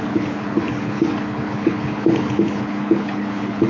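Marker pen writing on a whiteboard: a run of light taps and short squeaks, about three a second, over a steady low hum.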